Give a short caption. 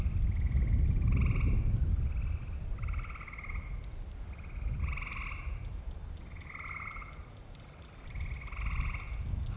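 Frogs calling.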